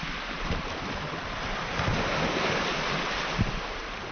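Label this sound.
lake waves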